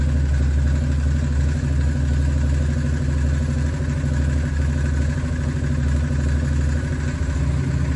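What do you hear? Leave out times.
Can-Am Maverick 1000R's Rotax V-twin engine idling steadily and loudly, after its rebuilt primary and secondary clutches and drive belt have just been fitted.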